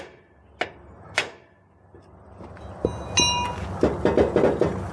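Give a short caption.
Hammer blows on a wooden stick held against a lawn tractor engine's flywheel, trying to knock the flywheel loose from the crankshaft.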